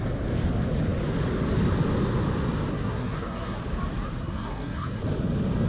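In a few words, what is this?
ocean waves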